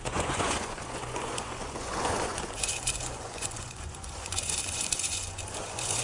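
Silica gel crystals pouring from a plastic bag into a clear plastic dryer tube, a fine rattling patter mixed with the crinkle of the bag. The patter grows denser about two and a half seconds in as the flow picks up.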